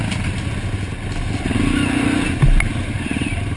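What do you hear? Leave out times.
Dirt bike engines running and blipping at low speed on a rocky trail climb.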